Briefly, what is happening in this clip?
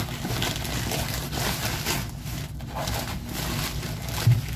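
Plastic-backed adult diaper crinkling and rustling as it is handled, in uneven spells.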